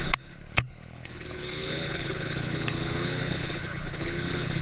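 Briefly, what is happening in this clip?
ATV engine running and revving up and down as it rides, with sharp knocks and rattling clatter.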